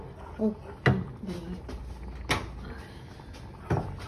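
Wooden spoon knocking against the side of a metal saucepan while stirring a thick cream mixture: four sharp, separate knocks spread over a few seconds.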